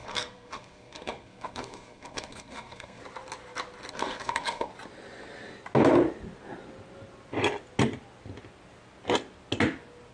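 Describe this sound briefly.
Small cardboard box and packaging of a die-cast toy car being handled and opened: scattered clicks, scratches and short tearing rustles.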